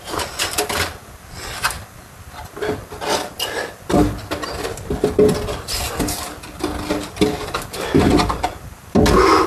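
A long wooden beam being handled and lifted upright, with scattered faint knocks and scrapes and one louder knock about nine seconds in. A bird chirps briefly near the end.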